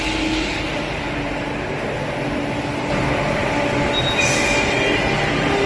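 Madrid Metro series 8400 electric train starting to pull away from the platform, its traction equipment humming with several steady tones that grow a little louder over the second half.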